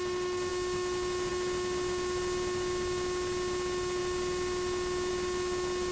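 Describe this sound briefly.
A steady, unchanging hum: one strong pitch with fainter higher overtones over a constant hiss.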